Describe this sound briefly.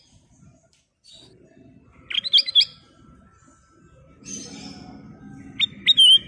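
Ruby-throated bulbul (kutilang emas) calling.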